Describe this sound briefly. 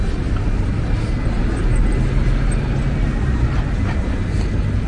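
Steady low rumble of city street noise, with no single sound standing out.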